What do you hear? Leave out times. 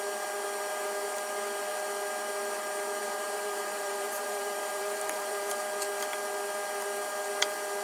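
Steady electrical hum made of several unchanging tones, with a few faint, scattered clicks and taps as small laptop parts are handled and fitted.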